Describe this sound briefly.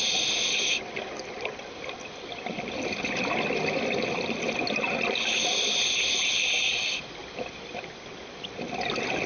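Scuba diver breathing underwater through a demand regulator.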